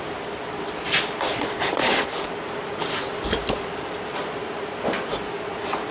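Hands handling the open upper wheel housing of a bandsaw: scattered sharp clicks and knocks, loudest about two seconds in and again near the end, over a faint steady hum.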